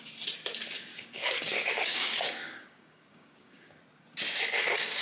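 A plastic scoop scraping and rustling in a tub of powdered supplement, with powder tipped into a plastic shaker bottle. It comes in two spells of scratchy rustling with a pause of about a second and a half between.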